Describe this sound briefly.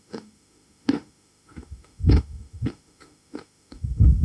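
Close-up chewing of dry, chalky edible clay.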